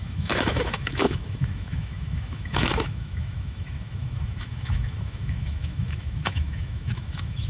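A trapped bird's wings flapping in bursts as it is handled, mixed with sharp crackles of bark and sticks from the deadfall trap; the loudest bursts come about half a second in and again about two and a half seconds in, with a few fainter clicks afterwards over a low wind rumble.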